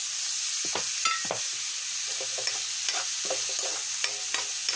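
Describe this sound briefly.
Ground meat and onion sizzling as they sauté in a wok.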